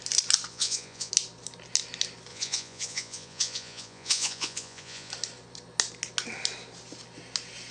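Plastic tub of strawberry glaze being worked open by hand: irregular clicks and crackles of the plastic lid and seal being pried and peeled. A faint steady hum runs underneath.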